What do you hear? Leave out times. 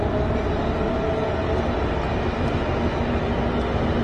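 BelAZ 75710 ultra-class mining haul truck driving, its two MTU 16-cylinder diesel engines running with a steady rumble and a faint steady hum.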